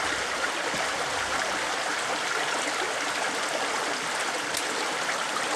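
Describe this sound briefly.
Small forest stream running steadily over stones.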